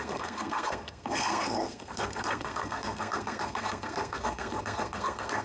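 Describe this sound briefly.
Instant mashed potato being stirred briskly with a metal utensil in a nonstick saucepan as it thickens: a fast run of scraping, squelching strokes against the pan.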